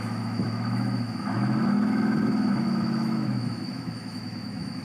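Chevrolet K1500 Suburban engine straining under load as it tows a stuck vehicle out of mud. It revs up about one and a half seconds in, holds for a second or so, then eases back off.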